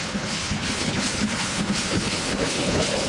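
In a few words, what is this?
steam locomotive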